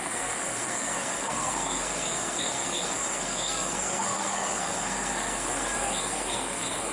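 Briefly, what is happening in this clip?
Steady high-pitched insect chorus.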